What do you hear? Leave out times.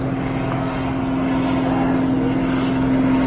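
Single-engine light propeller plane towing a banner overhead.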